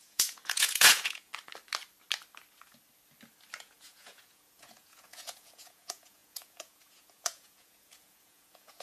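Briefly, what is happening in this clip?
Wrapper of a chocolate surprise egg crinkling and tearing as it is unwrapped by hand, in irregular bursts. Three crackles stand out as louder.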